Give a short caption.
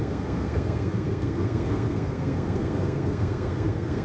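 Embraer E190's GE CF34 turbofans heard from inside the cabin during the takeoff roll.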